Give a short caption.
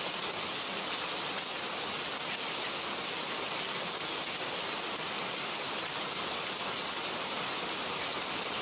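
Rain falling steadily onto a wet surface, an even, unbroken hiss of many drops.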